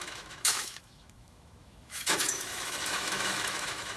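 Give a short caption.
Steel shovel working hard-packed, rocky soil.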